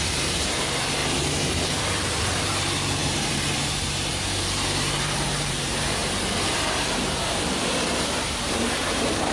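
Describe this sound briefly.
High-pressure washer lance spraying water onto a car's alloy wheels, rinsing off wheel cleaner: a loud, steady hiss of spray, with a low hum coming and going underneath.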